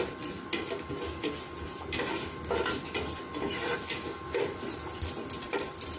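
Wooden spatula stirring fennel seeds in hot oil in a nonstick saucepan: irregular scrapes and knocks against the pan over a light sizzle.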